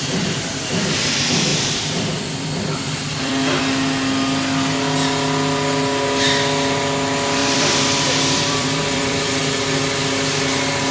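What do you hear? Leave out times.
Elumatec SBZ 140 CNC profile machining center running a machining cycle on an aluminium profile: a steady machine whine from the spindle and drives.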